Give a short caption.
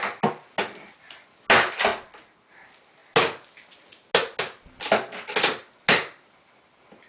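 A small hand-held toy banged repeatedly against furniture and the floor.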